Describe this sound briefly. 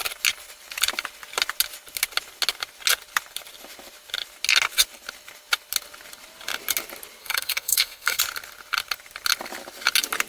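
Scattered small clicks, taps and brief rustles of a screwdriver and the plastic housing parts of a Ridgid 4½-inch angle grinder being handled as the housing is taken apart.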